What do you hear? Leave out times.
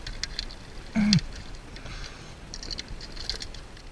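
Water splashing in spells as a walleye thrashes in a landing net at the side of a boat.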